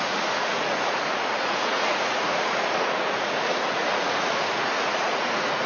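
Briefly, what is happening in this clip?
Sea surf breaking and washing onto the beach, a steady rush of waves.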